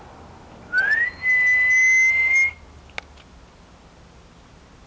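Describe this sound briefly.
A person whistling to call a dog: a short rising whistle.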